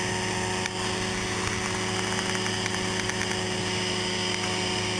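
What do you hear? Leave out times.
Engine of an amphibious ultralight trike running steadily in flight, its even engine tone mixed with a rushing hiss of wind.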